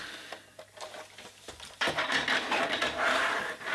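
Plastic plug-in 20-channel multiplexer module being handled and slid into the rear slot of a Keysight DAQ970A data acquisition mainframe: a few light clicks, then from about halfway a scraping slide with rattles lasting nearly two seconds.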